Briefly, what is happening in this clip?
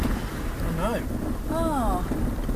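Steady low rumble of a Mitsubishi 4WD moving slowly along a rough bush track, heard from inside the cabin. A few short spoken exclamations rise over it.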